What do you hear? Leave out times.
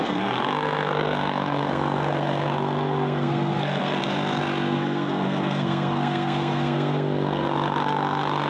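Formula offroad buggy's engine at full throttle on a steep climb.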